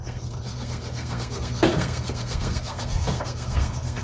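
Wax crayon rubbed back and forth on paper, faint coloring strokes, with a light tap a little under two seconds in.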